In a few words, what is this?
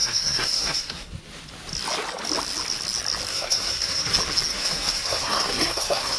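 crickets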